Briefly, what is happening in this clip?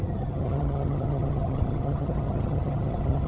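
A MAN Lion's City city bus's D2866 diesel heard from inside the passenger cabin, running under way with a steady low drone.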